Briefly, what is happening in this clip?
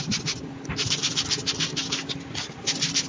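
Water spraying onto damp strips of newspaper in a plastic bucket, moistening the compost bedding.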